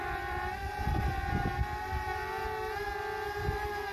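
Quadcopter drone's propellers whining steadily in flight, the pitch wavering slightly as it manoeuvres, with wind gusting on the microphone.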